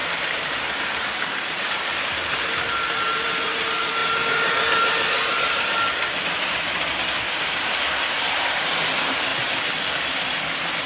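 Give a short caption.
O gauge model freight train running on three-rail tubular track, its wheels and motor making a steady rolling rattle as the cars pass.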